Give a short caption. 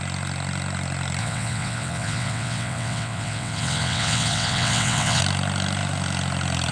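1958 Farmall 350 tractor's four-cylinder gas engine running steadily, growing louder as the tractor approaches.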